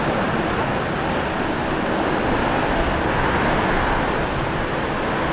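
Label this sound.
jet airliner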